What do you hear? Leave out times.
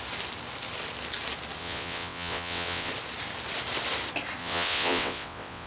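Metallic deco mesh rustling and crinkling with many small crackles as it is bunched and pushed into a wreath's twist ties.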